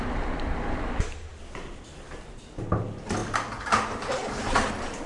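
Wind and road noise from riding an electric bike, which cuts off about a second in; then a series of sharp clicks and knocks, a door and a delivery backpack being handled.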